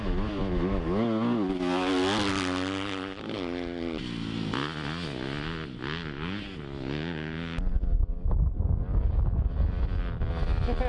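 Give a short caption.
Dirt bike engines riding through sand, the revs rising and falling again and again as the throttle is worked.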